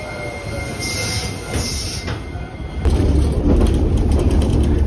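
Electric train wheels squealing on the rails for about three seconds, a thin steady high tone over a fainter falling one. About three seconds in, the loud low rumble of the car running takes over, heard from inside the cabin.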